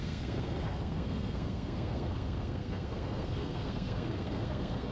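5-inch FPV racing quadcopter taking off from its launch pad at full throttle: a loud, steady rush of propeller wash blasting the microphone, with the motors running under it.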